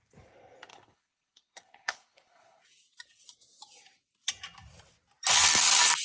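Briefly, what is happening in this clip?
Light clicks and clatter of tools being handled.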